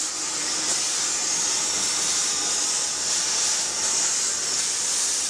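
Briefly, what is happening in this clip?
Narrow-gauge steam locomotive hissing steadily.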